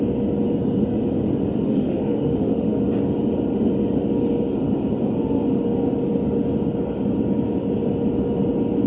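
Airliner cabin noise: the steady rush of engines and air through the cabin, with a steady hum running under it.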